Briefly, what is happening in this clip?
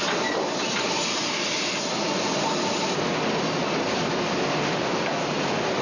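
Toilet-paper rewinding and log-handling machinery running with a steady mechanical clatter and hum.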